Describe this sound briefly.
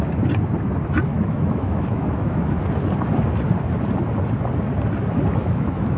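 Wind buffeting the microphone: a steady low noise.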